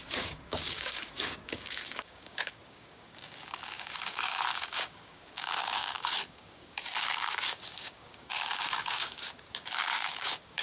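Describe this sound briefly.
Slime being squeezed, pulled and torn apart by hand, giving repeated crackling, crinkling and crunching bursts. This includes fluffy white cloud slime tearing.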